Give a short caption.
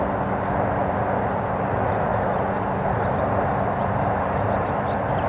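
Steady distant rumble of city traffic over open ground.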